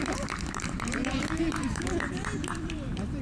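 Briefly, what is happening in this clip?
Distant football players shouting and calling across the pitch.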